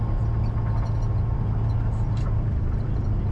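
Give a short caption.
Steady engine and tyre drone heard from inside the cabin of a vehicle moving along a concrete highway, a constant deep hum with road noise over it.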